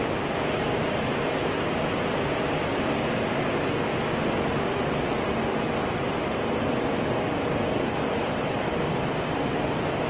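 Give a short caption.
Steady industrial machinery noise: a constant rushing hiss over a hum of several low tones, with no change in level.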